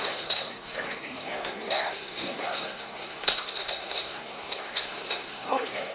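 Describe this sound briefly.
Metal kitchen utensils, a wire whisk among them, clinking and scraping against stainless steel saucepans in irregular clinks throughout.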